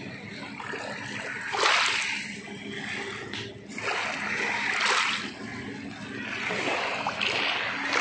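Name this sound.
waves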